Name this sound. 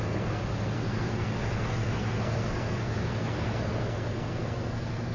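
aircraft engine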